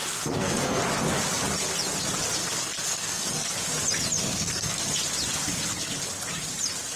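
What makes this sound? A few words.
thunderstorm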